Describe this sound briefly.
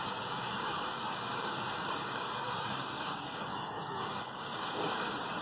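Brazing torch flame hissing steadily while heating a joint in copper refrigerant tubing.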